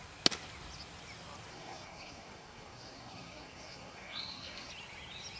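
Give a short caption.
Baseball pitches smacking into a catcher's mitt.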